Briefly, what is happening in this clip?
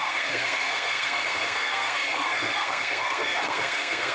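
Electric hand mixer running steadily, its twin beaters whisking a cream and condensed-milk mixture, with a steady high-pitched motor whine.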